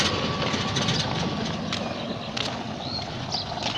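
Outdoor background noise: a steady hiss and rumble that slowly grows quieter. In the last second or so a few faint, short bird chirps sound.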